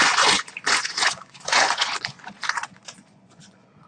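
A foil trading-card pack wrapper being torn open and crinkled by hand: several sharp crackling bursts over the first three seconds, then only faint rustling.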